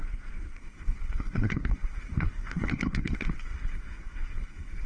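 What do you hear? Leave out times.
Mountain bike rolling down a rough dirt and rock singletrack: tyres rumbling over the ground, with many sharp rattles and knocks from the bike jolting over stones, and wind buffeting the microphone.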